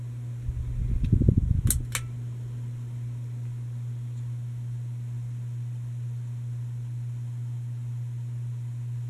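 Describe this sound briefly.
Hampton Bay Littleton ceiling fan running with a steady low motor hum.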